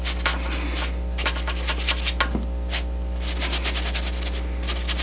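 Paintbrush scrubbing and dabbing paint onto a canvas in short, irregular scratchy strokes, over a steady low electrical hum.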